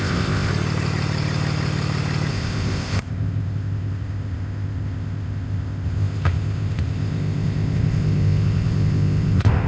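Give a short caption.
BMW E46 325xi's M54 2.5-litre straight-six idling steadily with the cooling system being bled, its exhaust loud from a leak where the front pipe is not bolted to the header.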